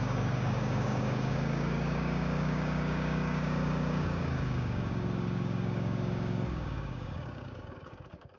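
Zero-turn riding mower engine running, throttled down in steps, then shut off: it runs down and stops about eight and a half seconds in.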